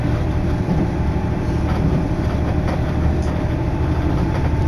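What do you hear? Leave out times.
A KiHa 110-series diesel railcar running at speed, heard from inside the car. A steady engine drone, its tones rising slowly, sits over continuous wheel and rail running noise.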